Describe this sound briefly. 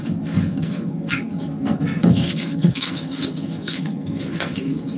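Craft knife cutting through foam board: a run of small scratchy, squeaky strokes as the blade works a hole through the centre of the disc.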